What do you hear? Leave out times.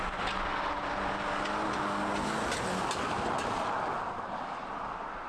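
A car lowered on cut springs drives fast down a rough, broken asphalt road.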